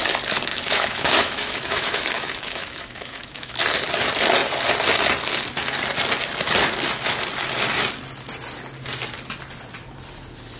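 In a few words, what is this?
plastic packaging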